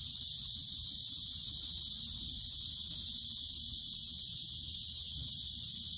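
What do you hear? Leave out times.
Insect chorus.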